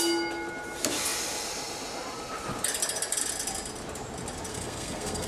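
Peter Witt streetcar 6119 getting under way on curved track. A steady ringing tone sounds for a little over a second at the start, then the car rattles and clicks as it rolls.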